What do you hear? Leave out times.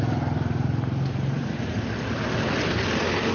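Street traffic heard up close.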